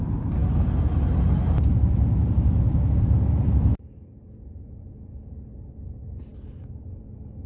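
Steady low rumble of road traffic, which cuts off sharply about three and a half seconds in, leaving a much quieter low hum.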